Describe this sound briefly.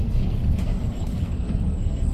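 2013 Hyundai Green City city bus driving, heard from inside the cabin: its C6GA 240 ps CNG engine runs with a steady low rumble under road noise, with occasional short clicks.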